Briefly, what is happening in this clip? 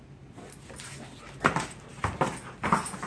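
Dogs play-wrestling, with short, irregular play noises and scuffling.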